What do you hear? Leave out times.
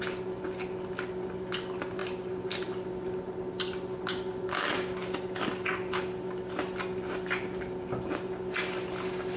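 Close-miked mouth sounds of chewing food, with many short wet clicks and smacks.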